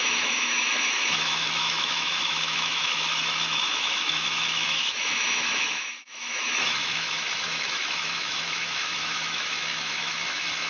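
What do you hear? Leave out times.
Milling machine running.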